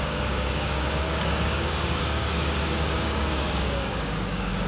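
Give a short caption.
Massey Ferguson 260 tractor's diesel engine labouring under load as it tries to drag a log-laden trolley out of soft ground.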